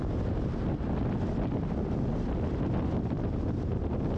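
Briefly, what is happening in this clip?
Steady wind rush and tyre noise of a car driving at highway speed, with wind buffeting the microphone.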